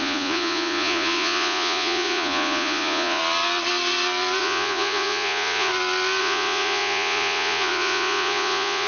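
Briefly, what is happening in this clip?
Formula 1000 race car's 1000cc motorcycle engine at full throttle on track, heard from the cockpit.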